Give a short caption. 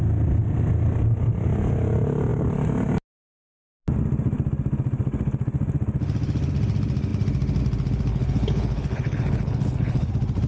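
Bajaj Dominar 400's single-cylinder engine running as the motorcycle is ridden along the road.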